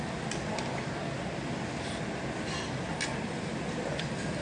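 Steady low rumble of food-centre background noise, with a few sharp clinks of dishes and cutlery.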